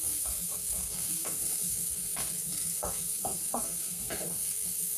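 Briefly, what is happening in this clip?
Food sizzling in oil in a frying pan.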